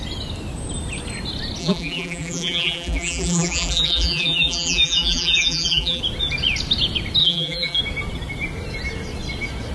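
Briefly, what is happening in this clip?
Several woodland songbirds singing over one another.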